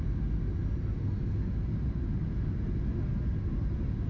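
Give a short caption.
Steady low rumble of a Boeing 737-800's CFM56-7B engines and airflow, heard inside the cabin.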